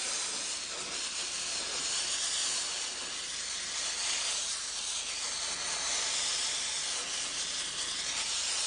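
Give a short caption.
A 500-bar high-pressure water jet blasting against a ship's hull to strip its paint, a steady, loud, harsh hiss.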